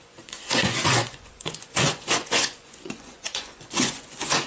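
Cardboard shipping box being cut open along its taped seam with a small hand blade: a series of short, irregular scraping strokes with cardboard rubbing.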